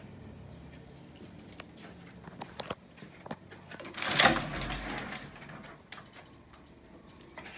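Wooden louvered closet door being opened, its slats and hardware clattering loudest about four seconds in, with light clicks and rustles before and after.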